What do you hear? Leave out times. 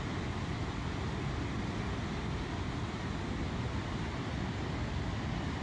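Steady, deep rushing of Niagara's Horseshoe Falls, a huge volume of water plunging over the brink into the mist below.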